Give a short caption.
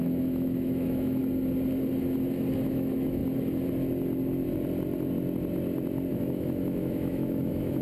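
Suzuki DF300 V6 four-stroke outboard running under way, heard from inside the boat's hardtop cabin.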